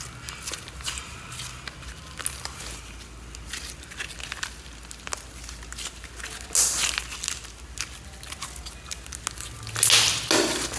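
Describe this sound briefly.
Fluffy slime being squeezed, stretched and folded by hand, giving a steady run of small crackles and sticky pops.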